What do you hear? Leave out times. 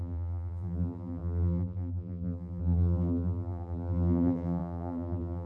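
Modified 2018 VW Golf R mk7.5's turbocharged 2.0-litre four-cylinder engine, with a cold air intake and resonator delete, heard from inside the cabin.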